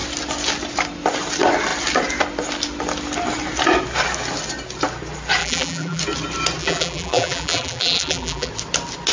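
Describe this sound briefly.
Hand kneading a soft, wet semolina and maida dough in a stainless steel bowl: irregular squelches and slaps, with the dough knocking against the steel.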